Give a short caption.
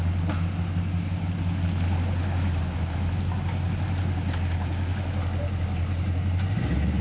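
Chevy K10 pickup's engine running steadily under load as the truck drives through a river.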